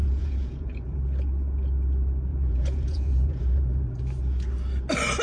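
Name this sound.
cough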